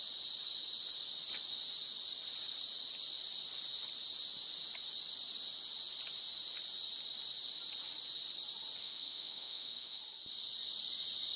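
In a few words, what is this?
insects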